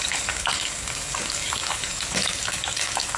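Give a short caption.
Chunks of green eggplant frying in hot oil in a nonstick pan: a steady sizzle with dense crackling and spitting.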